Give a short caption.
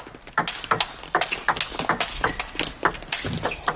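Table tennis rally.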